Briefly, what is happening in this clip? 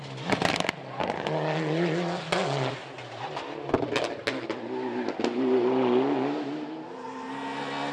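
Rally car engines revving hard on a tarmac stage. The pitch climbs and drops again and again with gear changes and corners.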